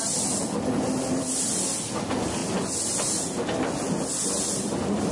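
LNER D49 class steam locomotive hauling its train, heard from a carriage: a high hiss that swells and fades roughly once a second over the steady rumble of the wheels on the rails.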